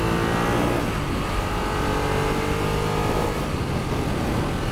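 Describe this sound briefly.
Ducati Monster 821's L-twin engine pulling along a winding road, its note rising under acceleration and dropping at each gear change.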